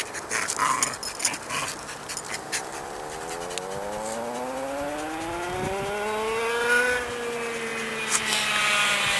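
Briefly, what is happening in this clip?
A dog barking and growling in play as it pounces on an old moped tyre.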